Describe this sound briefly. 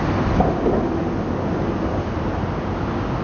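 Steady road-traffic noise from passing vehicles.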